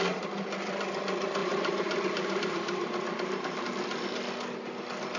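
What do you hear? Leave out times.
PP string-wound filter cartridge winding machine starting up and running, a fast even mechanical clatter over a steady hum.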